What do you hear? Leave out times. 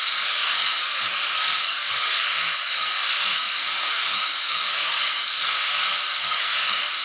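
Total electric angle grinder running steadily with a high whine, its abrasive disc worked over the face of a hardwood slab.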